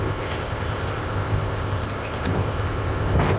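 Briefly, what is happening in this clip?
Intercity coach bus idling at a stop, heard from inside the cabin as a steady low rumble with faint rattles.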